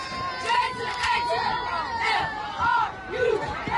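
Cheerleaders shouting a cheer together in short, rhythmic called-out phrases, with crowd noise around them.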